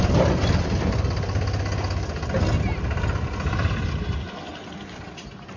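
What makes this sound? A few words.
tractor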